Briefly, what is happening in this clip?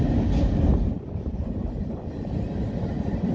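A freight train's cars rolling past close by, steel wheels clacking over the rail joints in a steady rumble.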